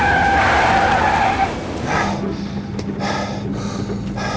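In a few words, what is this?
airliner tyres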